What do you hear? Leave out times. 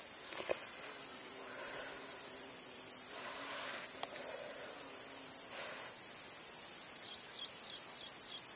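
Insects, crickets among them, trilling steadily at a high pitch.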